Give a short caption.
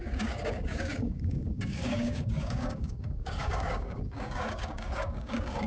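Irregular scraping and rubbing strokes over a steady low rumble of wind on the microphone.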